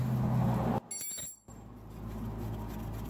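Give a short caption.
Metal clicks of a 14 mm wrench on a rusty brake caliper's slide-pin bolt as it is worked loose.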